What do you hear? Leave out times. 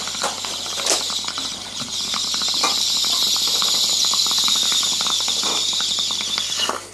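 A small glass water pipe being smoked.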